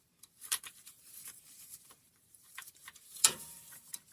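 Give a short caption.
Scattered faint metallic clicks and clinks as a hose clamp is worked off the line of a tractor's diesel fuel filter. There are a handful of sharp clicks.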